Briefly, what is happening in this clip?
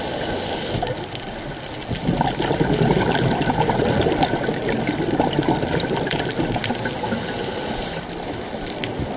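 A scuba diver breathing through a regulator underwater.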